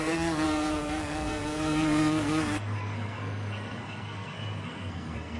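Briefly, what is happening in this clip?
Flying insect buzzing.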